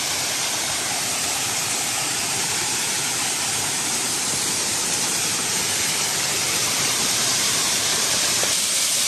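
Steady rush of water pouring down a small waterfall on a mountain stream, growing slightly louder near the end.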